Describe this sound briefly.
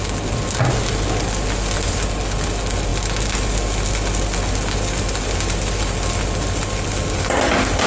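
Fried rice sizzling steadily in a steel wok.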